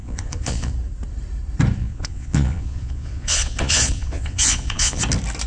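Hand socket ratchet clicking in short runs as bolts are run down into a hydraulic pump's auxiliary pad mount, with a few sharp metal knocks in the first half.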